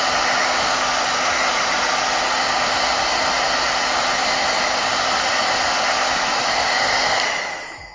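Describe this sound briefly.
Small electric blower run to dry a fresh layer of paint.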